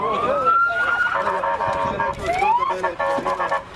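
A vehicle siren wailing, its tone rising in pitch at the start and again in the middle, over shouting voices.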